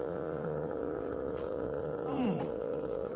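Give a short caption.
A small engine aboard a fishing boat running steadily, an even pitched drone.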